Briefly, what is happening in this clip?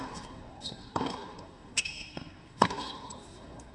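Tennis rally.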